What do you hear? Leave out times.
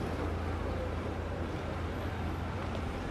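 Steady low rumble under a constant hiss of background noise.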